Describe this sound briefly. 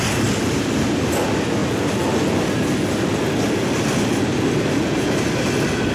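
Freight cars rolling past on the rails: a steady rumble of wheels with clickety-clack over the joints and a thin high wheel squeal at times.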